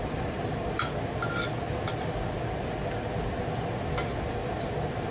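Fork and knife clinking and scraping on a plate as food is cut: a few light clinks, the sharpest about half a second in, over a steady low background hum.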